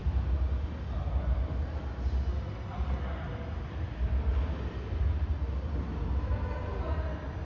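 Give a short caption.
Room ambience: a low, uneven rumble with faint, indistinct voices of other people in the background.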